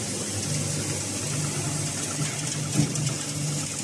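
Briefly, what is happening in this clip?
6N70 mini rice mill driven by a three-phase electric motor, running steadily with a low hum and a high hiss.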